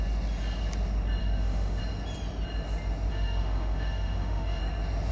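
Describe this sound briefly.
Norfolk Southern diesel freight locomotives pulling a train of oil tank cars approach and pass.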